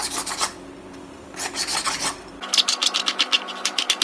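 A kitchen knife scraping the ridged skin off a ridge gourd (turai) in short rasping strokes. About two and a half seconds in, this gives way to quick sharp knife strokes cutting the gourd into pieces on a cutting board, several a second.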